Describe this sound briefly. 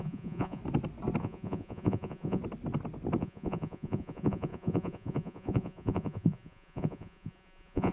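Washing machine drum turning with water sloshing and wet laundry tumbling, heard from inside the drum, with irregular knocks and thuds as the load falls.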